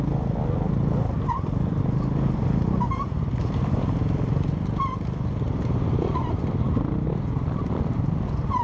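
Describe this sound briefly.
Dirt bike engine running hard over rough ground, its pitch rising and falling with the throttle, heard close up from the bike itself, with other dirt bikes running around it.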